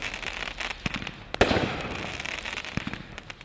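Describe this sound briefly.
Regal Celebration consumer firework cake firing shot after shot.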